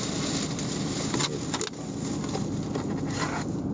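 Steady hiss and rumble inside a car cabin, with a few sharp plastic crinkles about one and a half seconds in as a packaged food tray is handled. The hiss stops near the end.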